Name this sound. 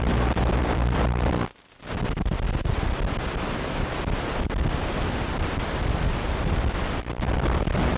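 model aircraft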